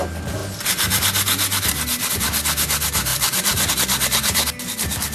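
Onion being grated on a plastic grater: quick rhythmic rasping strokes, several a second, starting about half a second in and easing off a little about four and a half seconds in.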